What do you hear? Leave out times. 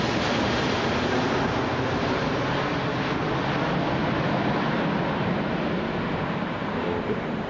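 Malaysia Airlines Airbus A380 climbing out overhead after take-off, its four Rolls-Royce Trent 900 jet engines making a loud, steady rushing noise.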